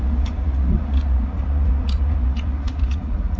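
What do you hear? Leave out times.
Wind rumbling on the microphone, with scattered small clicks from a person chewing kumquats close by.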